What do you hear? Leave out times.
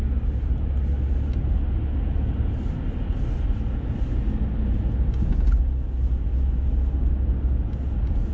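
Steady low rumble of a car's engine and tyres on the road, heard from inside the moving car.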